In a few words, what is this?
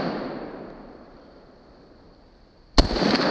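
gunshot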